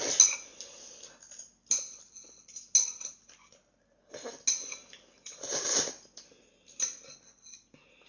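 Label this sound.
noodle slurping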